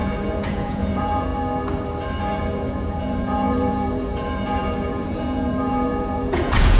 Hiddenseer Str., Berlin, Germany - The first bells from my window after the defeat of Trump in the US election
A sunny blue sky Sunday morning. The first bells from my window after the defeat of Trump and the election of Biden in the US. The sound has an immediate significance of hope and relief, so different from normal. Let’s make it last!